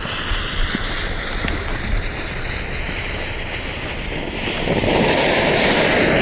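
Ground firework fountain (an 'Einhornpups' volcano) catching about four and a half seconds in and starting to hiss, the hiss growing louder towards the end; before that only a faint steady outdoor noise while the fuse burns.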